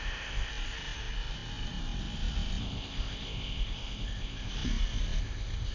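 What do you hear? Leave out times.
Zipline trolley pulleys running along the steel cable with a steady high whir that shifts a little in pitch as the speed changes. Wind buffets the microphone as a low rumble underneath.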